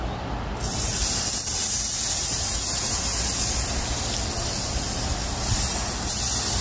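Raw chicken breasts sizzling on the hot grate of a charcoal grill; a steady hiss starts suddenly about half a second in as the meat goes down.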